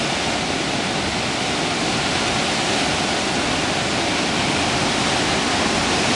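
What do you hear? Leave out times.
Ocean surf breaking against jagged lava rocks: a continuous rushing wash of waves and foaming water that swells and eases only slightly.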